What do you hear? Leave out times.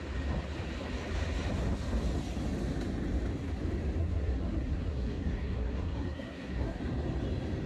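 Freight cars of a mixed freight train rolling past: a loud, steady rumble of steel wheels on the rails.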